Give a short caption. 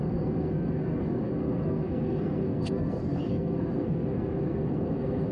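Airliner cabin noise during landing.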